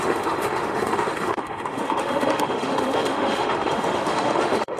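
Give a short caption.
Plastic toy truck and trailers rolling through shallow muddy water, giving a steady noise of wheels and water.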